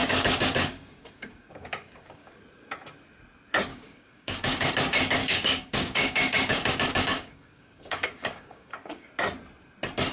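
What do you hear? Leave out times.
Small hammer tapping rapidly on an annealed copper disc held in a bench vise, flanging the edge of a copper boiler end plate.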